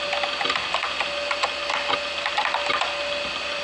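Typing on a Macintosh computer keyboard: a few irregular clusters of sharp key clicks, over a faint steady tone.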